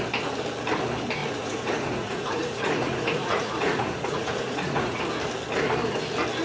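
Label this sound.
metal shaper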